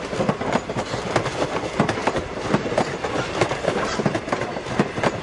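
Passenger coaches rolling past close by, their steel wheels clicking and clattering over the rail joints, with a steady rumble of running gear underneath.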